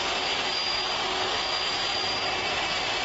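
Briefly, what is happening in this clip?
Boeing 747's jet engines running steadily as the airliner taxis: an even rushing noise with a faint high whine.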